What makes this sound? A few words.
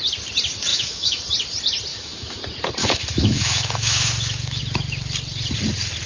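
bird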